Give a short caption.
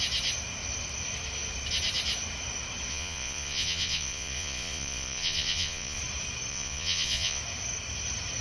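Night insect chorus.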